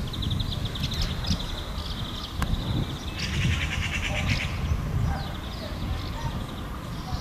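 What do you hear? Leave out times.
Low rumble of a Trenitalia Pop electric train rolling slowly into a station. Rapid high buzzing trills come and go several times over it.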